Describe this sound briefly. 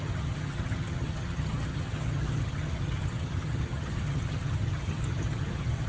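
Water running steadily, an even unbroken rush.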